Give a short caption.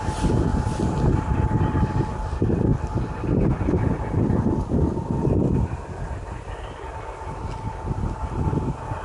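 Distant ST44 diesel locomotive (Soviet-built M62, two-stroke V12) running, heard as a low rumble that surges irregularly, with a steady high whine throughout.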